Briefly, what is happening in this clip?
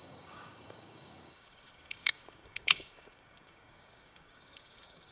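Mostly near silence with a faint outdoor background, as a drink is handled at a wooden table.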